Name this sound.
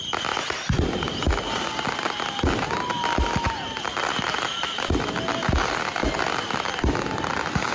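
fireworks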